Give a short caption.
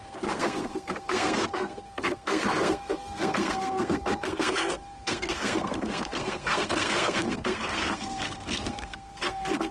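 Gold metal detector's steady threshold tone, a thin unbroken hum.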